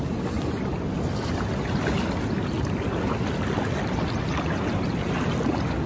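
Steady rush of river water and the distant falls, an even wash of noise with no breaks.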